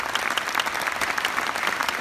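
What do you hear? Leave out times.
Large audience applauding in a hall.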